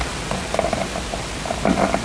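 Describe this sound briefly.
Tiny wooden rolling pin being handled and rolled on a pastry mat over a metal counter, with fingertips and nails touching it: soft scattered clicks and taps in small clusters.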